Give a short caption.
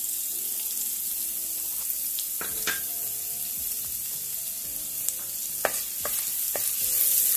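Chopped garlic sizzling steadily in hot coconut oil with tempering spices in a clay pot. It is stirred, with a few sharp clicks of the spoon against the pot.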